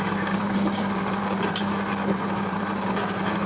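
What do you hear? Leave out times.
Electric spiral dough mixer running, its hook churning flour and dough in the metal bowl: a steady motor hum with a few light clicks.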